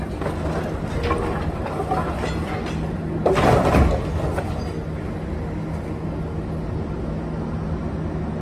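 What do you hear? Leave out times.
Demolition excavator with crusher jaws breaking up concrete walls.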